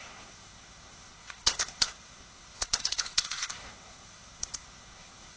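Computer keyboard typing: a login name and password keyed in short bursts of key clicks.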